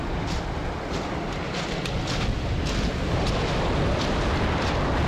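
Sea waves breaking on a pebble beach: a loud, continuous rumble of surf with the hiss of foam. It grows a little louder about halfway through.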